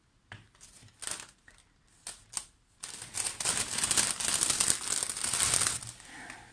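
Clear plastic packaging sleeve being handled and crinkling. A few short rustles come first, then about three seconds of dense crinkling about three seconds in, which fades out near the end.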